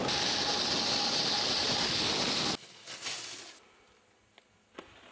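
Loud wind rush on the microphone mixed with the hiss of a snowboard sliding on snow. It cuts off abruptly about three seconds in, leaving a much quieter stretch with a few faint clicks.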